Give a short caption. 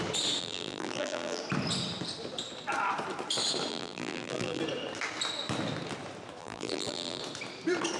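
Indoor futsal play: the ball being kicked and bouncing on the hard court floor, with players' shouts, echoing in a large sports hall.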